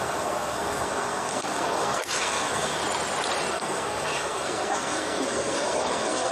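A golf iron striking the ball on an approach shot: one sharp crack about two seconds in, over steady outdoor background noise.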